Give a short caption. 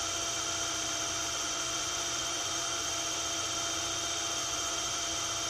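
Hoverboard hub motor, a brushless DC motor, spinning a homemade fan blade at high speed: a steady electric whine with several overtones over a rush of air.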